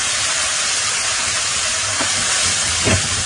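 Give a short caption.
Sliced artichokes frying in olive oil in a nonstick wok.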